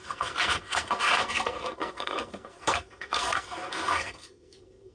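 Cardboard packaging scraping and rubbing as it is worked off a scooter's handlebar stem, with a few sharp clicks; the noise stops about four and a half seconds in.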